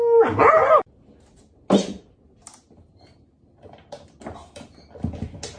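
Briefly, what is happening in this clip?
Husky howling.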